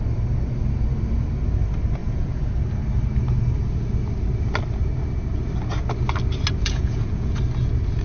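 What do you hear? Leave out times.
Plastic cassette tape and its hard case being handled.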